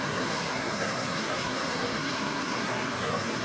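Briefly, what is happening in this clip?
SEPECAT Jaguar jet engines running at taxi power as the jet rolls past: loud, steady jet noise with a faint high whine.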